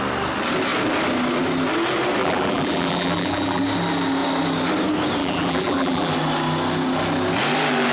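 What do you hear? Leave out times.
Monster truck's supercharged V8 engine running loud and revving up and down as the truck drives around the dirt arena floor.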